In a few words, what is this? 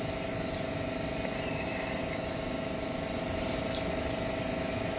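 hum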